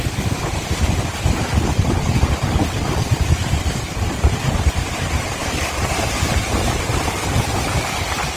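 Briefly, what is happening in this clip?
Wind buffeting the microphone in a low, fluttering rumble, over the steady wash of ocean surf breaking on rocks.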